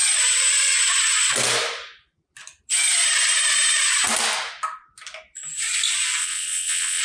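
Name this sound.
impact driver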